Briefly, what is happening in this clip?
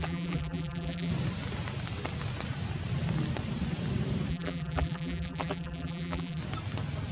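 Steady rain falling on tree leaves, an even hiss with many scattered sharp drop clicks.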